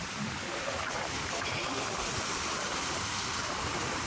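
Sea surf washing onto the beach: a steady rush of waves that swells up about one and a half seconds in and eases off again near the end.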